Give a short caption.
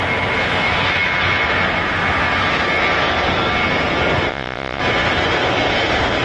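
Boeing 737-900ER's twin CFM56-7B turbofan engines spooling up to takeoff thrust.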